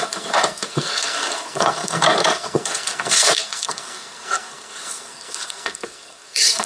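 Hand tools knocking and scraping on a trolling motor's metal shaft and plastic housing as it is forced apart in a bench vise: an irregular string of clanks and scrapes, quieter after about four seconds, with a short harsh scrape near the end.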